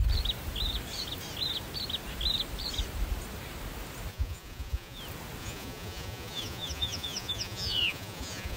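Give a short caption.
Rapid high chirping calls in two bouts.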